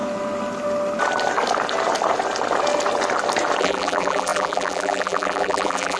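Thick tomato sauce with chunks of squash, potato and green pepper bubbling in a pot on the stove. A dense popping and crackling of bursting bubbles starts about a second in. The stew is at a steady boil and almost done.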